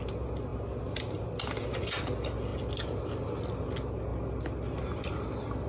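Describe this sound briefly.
A person chewing food close to the microphone: scattered soft mouth clicks and crunches.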